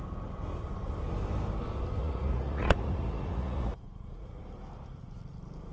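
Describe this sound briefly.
Motor scooter engine running steadily under way.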